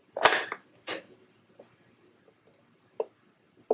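Sharp plastic clicks and snaps as a pipette tip box lid is closed and a micropipette is handled. The loudest snap comes about half a second in, another about a second in, and two lighter clicks near the end.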